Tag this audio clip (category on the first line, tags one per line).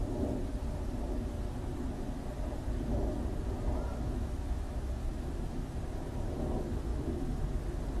Soundscapes > Nature
alice-holt-forest
field-recording
nature
phenological-recording
raspberry-pi
natural-soundscape
soundscape
meadow